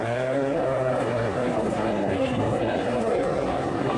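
Several Renault Clio rallycross cars racing in a pack, their engines revving, with the notes rising and falling in pitch as the cars accelerate and shift.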